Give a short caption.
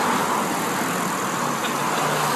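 Steady outdoor background noise like distant road traffic.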